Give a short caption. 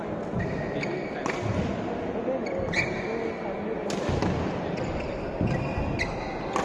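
Indoor badminton rally: sharp, separate racket strikes on the shuttlecock echoing in a large hall, over a constant murmur of spectators.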